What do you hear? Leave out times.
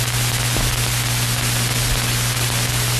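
Steady hiss and low hum of an old film soundtrack with no sync sound, with faint scattered clicks and pops.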